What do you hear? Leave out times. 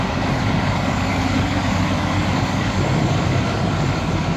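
ČKD class 740 diesel shunting locomotive running past with a steady, fast diesel engine beat. It grows loudest as it comes close.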